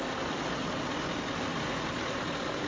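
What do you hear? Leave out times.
Diesel engines of heavy trucks running as the trucks drive slowly past one after another, a steady low rumble.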